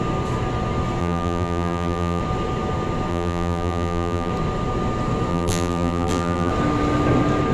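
Large-format sublimation printer running a nozzle check print: a steady mechanical hum with a thin steady tone over it, and two sharp clicks about five and six seconds in.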